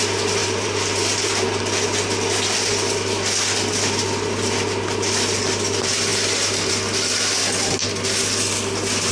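Close-up handling noise: small silicone containers being scraped inside with a metal dab tool and a lid pressed on, irregular light rubbing and clicks over a steady low hum.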